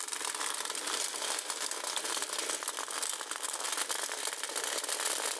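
Several slot cars running laps together on a plastic track: a steady, dense rattle and whir of their small electric motors, wheels and pickups on the track, with many fine clicks.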